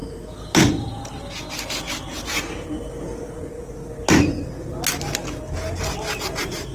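Two heavy chops of a long-bladed knife through raw chicken into a wooden chopping block, one about a second in and another about three and a half seconds later. Lighter taps and clicks of the blade and the handled pieces come between.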